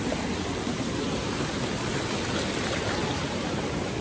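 Shallow mountain stream rushing steadily over rocks and pebbles.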